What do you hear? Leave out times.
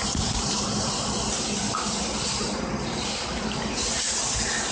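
A phone being handled and set in place.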